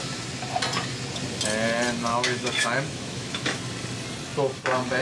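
Filet mignon sizzling in a frying pan with olive oil and shallots, a steady frying hiss, with the spoon and fork clinking and scraping against the pan as the meat is turned.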